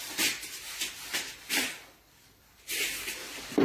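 Handling noise: rustling and rubbing, which break off for a moment in the middle, then a sharp knock just before the end.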